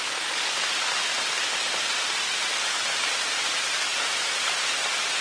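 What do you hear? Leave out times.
Small waterfall pouring steadily off a rock overhang and splashing into a shallow pool, a constant rushing hiss.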